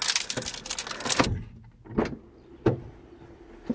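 A burst of rustling noise that stops abruptly, then three sharp clicks and knocks from a car door and cabin as the driver gets in.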